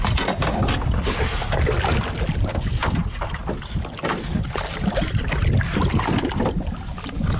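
Wind buffeting the microphone over water lapping and splashing against a small boat's hull, with scattered short splashes and knocks throughout.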